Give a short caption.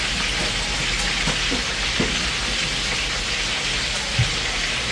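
Chicken pieces frying in a pan, with a steady sizzle, and a few knife taps on a plastic cutting board as vegetables are cut.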